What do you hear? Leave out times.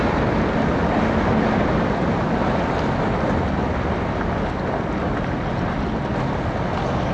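Steady rush of sea surf breaking on the shore, with wind on the microphone.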